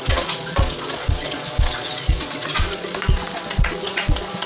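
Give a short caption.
Onion sizzling as it sautés in hot oil in a stainless steel pan, with a spoon stirring and clicking against the pan.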